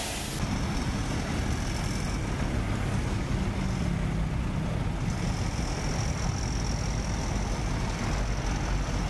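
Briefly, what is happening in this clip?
Heavy tank-transporter trucks driving past close by, their diesel engines running with a steady low rumble.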